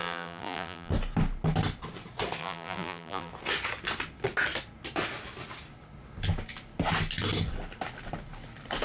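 Trading cards being handled on a table: irregular light clicks, taps and short rustles.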